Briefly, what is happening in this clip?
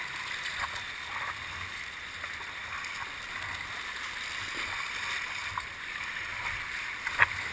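Kayak paddling on sea swell.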